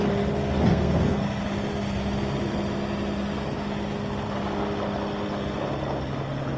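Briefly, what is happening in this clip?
Kubota SSV65 skid steer's diesel engine running at a steady idle.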